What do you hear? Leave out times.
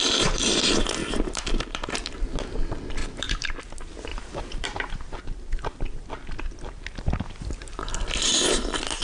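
Close-miked eating of spicy marinated crab: crab shell crunching and cracking between the teeth and fingers, with wet chewing.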